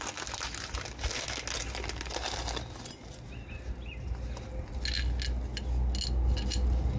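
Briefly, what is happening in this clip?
Small steel bolts and nuts clinking and rattling as they are handled while a new lower ball joint is bolted in.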